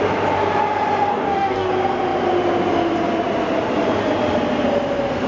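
Madrid Metro train pulling into an underground station: a steady rumble of wheels on rail, with a whine that falls slowly in pitch as the train slows.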